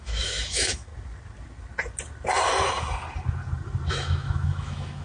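A man breathing audibly through his nose between sentences: a few short breaths, the loudest about two and a half seconds in, with a couple of small clicks before it. A faint low steady hum sits underneath.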